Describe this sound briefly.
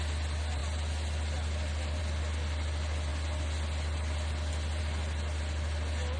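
Fishing boat's engine running steadily with a strong low drone, over a steady rush of water along the hull as the boat moves.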